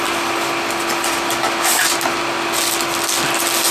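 Small cardboard box and plastic packaging being handled and opened: light clicks and rustles, with a sharper click about two seconds in, over a steady low hum.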